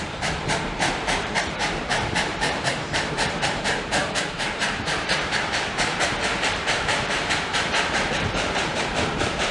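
Narrow-gauge steam locomotive chuffing past as it pulls a passenger train, its exhaust beats coming quick and even at about four a second.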